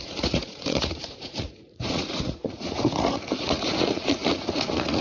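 Parcel packaging being handled and pulled open by hand: an irregular rustling and crackling, broken by a short sudden gap about two seconds in.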